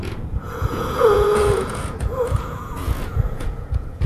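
A person's voice making low drawn-out breathing sounds, one held for under a second about a second in and a shorter one after it.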